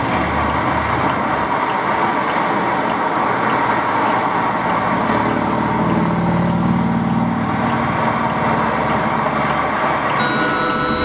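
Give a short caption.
Recorded heavy freeway traffic, a dense steady roar of trucks and cars, played back over studio loudspeakers. Through it a LIFEPAK 15 CPR metronome beeps faintly at a regular pace.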